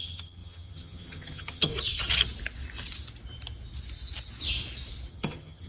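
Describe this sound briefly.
Helical pinion gears of a Torsen-type limited slip differential being handled and slid out of their pockets in the steel case: faint metal clicks and scraping.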